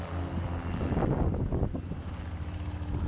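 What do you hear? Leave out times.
Light propeller aircraft's engine droning steadily overhead.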